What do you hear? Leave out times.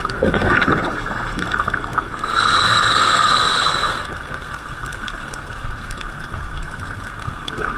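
A scuba diver breathing through a regulator underwater.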